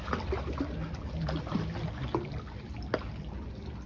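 Hooked bawal (freshwater pomfret) splashing at the water surface as it is reeled in, with several short, sharp splashes over a steady watery background.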